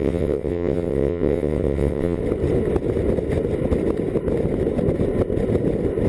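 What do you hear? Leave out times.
Steady, loud wind rush on a bike-mounted action camera's microphone as a road bike descends at about 45–50 km/h.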